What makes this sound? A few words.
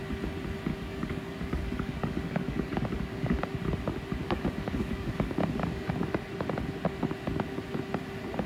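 fireworks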